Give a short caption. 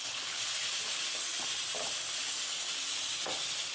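Shrimp sizzling in hot oil in a wok: a steady frying hiss, with a spatula stirring them and a couple of short, sharper scrapes or knocks against the pan.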